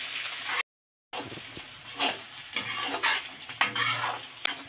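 Sliced onions and green chillies sizzling in hot oil in a metal kadai while a metal spatula stirs them, scraping and clinking against the pan. The onions are being fried until browned. The sound cuts out completely for about half a second near the start.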